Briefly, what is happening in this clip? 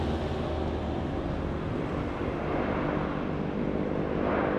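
Jet engines of a Thai Airways Airbus A350 rolling along the runway.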